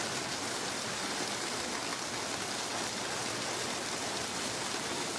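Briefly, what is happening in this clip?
Tall water jets of a Villa d'Este garden fountain spraying and splashing down in a steady rushing hiss.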